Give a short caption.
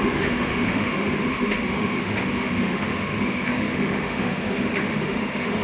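Screw-type oil expeller press running, pressing oilseed.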